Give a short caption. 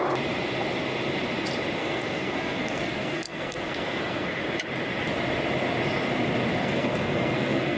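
Steady roar of a jet airliner in flight, heard inside the passenger cabin: engine and airflow noise.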